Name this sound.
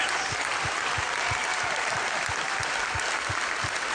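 applause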